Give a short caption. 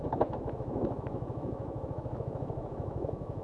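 Suzuki Gixxer SF 155's single-cylinder engine running steadily as the motorcycle rides a rough, rocky off-road track, with a handful of sharp knocks and clatters from the bike jolting over stones.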